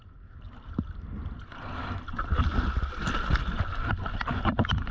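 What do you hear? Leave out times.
Seawater splashing and sloshing close around the microphone as a surfer paddles a surfboard out through broken whitewater, with arm strokes slapping the water in irregular surges.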